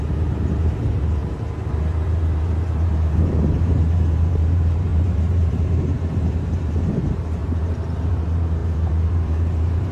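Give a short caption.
Side-by-side off-road vehicle's engine running steadily while driving, heard from on board.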